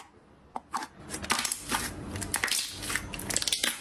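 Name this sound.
slime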